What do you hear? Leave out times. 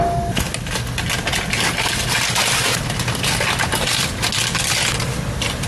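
Instant noodles being cooked in a pot on a gas stove.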